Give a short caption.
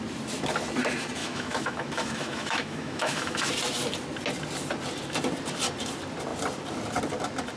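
A paper template rustling and sliding as it is handled on a pine board, with scattered light taps and clicks.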